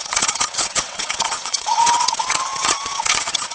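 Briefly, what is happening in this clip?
A utensil scraping and scooping at the inside of a watermelon rind: quick, irregular scratchy strokes as the last red flesh is dug out.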